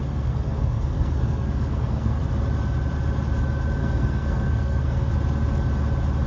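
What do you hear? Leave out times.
Single-engine light aircraft's piston engine and propeller running, heard from inside the cockpit.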